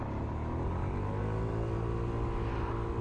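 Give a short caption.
Yamaha Smax 155 scooter's single-cylinder engine pulling away and accelerating onto the highway, with wind and road noise.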